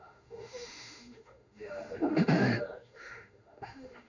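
Indistinct voices talking in a lecture hall, with one loud, brief burst of noise about two and a half seconds in.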